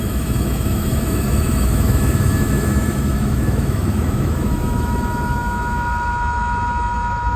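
Helicopter rotor and engine heard from inside the cabin while it sits on the ground on its pad. A dense, loud low rumble eases from about halfway through, as a steady high whine comes in.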